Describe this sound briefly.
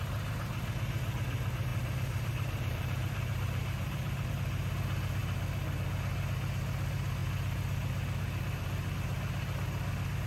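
Boeing PT-17 Stearman's seven-cylinder Continental R-670 radial engine idling steadily on the ground, with a brief dip in level late on.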